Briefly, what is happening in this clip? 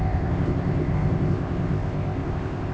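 Inside a moving San Francisco Muni bus: its drivetrain runs with a low rumble and road noise.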